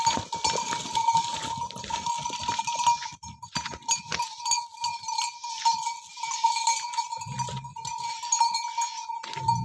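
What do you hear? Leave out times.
A livestock bell clanking over and over at an uneven pace, in spells that swell and die away, with a few brief low thumps in between.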